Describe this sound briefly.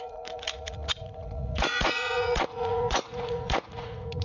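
Glock 34 9mm pistol fired in quick strings with short pauses between them. The steel targets and plate-rack plates clang and ring on each hit.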